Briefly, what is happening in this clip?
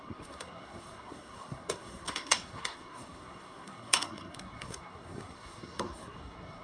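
A small hinged tin-plate card tin being handled and its lid pried open: a scatter of light metallic clicks and taps.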